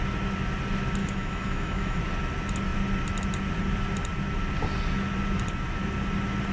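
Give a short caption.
Steady machine hum, like a fan or motor, with a constant rushing noise under a few whining tones.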